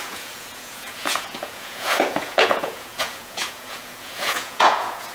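A person moving about and handling things: a series of irregular knocks and bumps with some rustling, the sharpest and loudest a single thump about four and a half seconds in.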